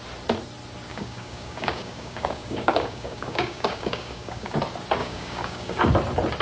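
Light footsteps and knocks on a hard floor, about two a second, with a heavier thump near the end.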